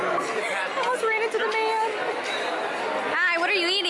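Chatter of many voices in a busy restaurant dining room, with one voice rising in pitch near the end.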